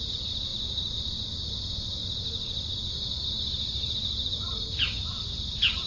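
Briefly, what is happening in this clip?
Outdoor birds and insects: a steady high insect drone.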